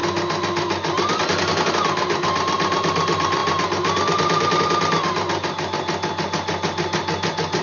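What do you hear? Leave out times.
CNY E900 computerized embroidery machine stitching a design: a fast, even run of needle strokes.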